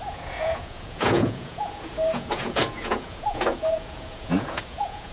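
A jeep door shutting with one loud thud about a second in, followed by a few lighter knocks. Behind it a bird repeats a short, low whistled note again and again.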